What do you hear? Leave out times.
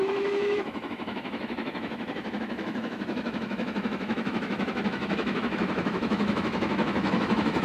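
LMS Jubilee 4-6-0 No. 45690 Leander steam locomotive approaching under power, its exhaust and running getting louder as it nears.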